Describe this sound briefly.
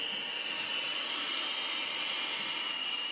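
Handheld gas soldering torch burning with a steady hiss as its flame heats a copper pipe fitting before soldering.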